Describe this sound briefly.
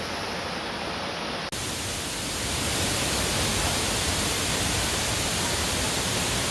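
Steady rushing of a fast river running over rocky rapids.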